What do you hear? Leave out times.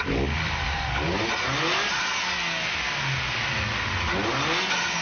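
Car engine revving repeatedly, its pitch climbing in several rising sweeps, with a hiss of noise over it.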